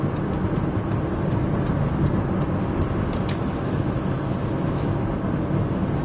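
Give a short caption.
Car cabin noise while driving.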